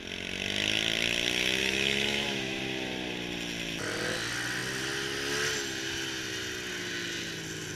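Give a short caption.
Kawasaki KSR motorcycle engine heard from the rider's seat, its pitch rising and falling again and again as it speeds up and slows down. Wind rushes over the microphone.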